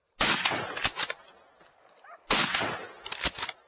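Two shots from a scoped bolt-action hunting rifle, about two seconds apart, each trailing off in an echo across the valley.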